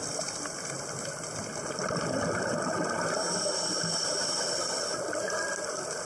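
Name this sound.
scuba bubbles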